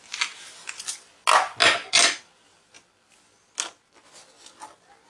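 Handling noise from laptop parts: a few short scraping, rustling bursts, three of them louder about a second and a half to two seconds in, then a few faint clicks.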